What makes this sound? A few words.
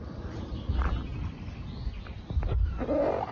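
chicken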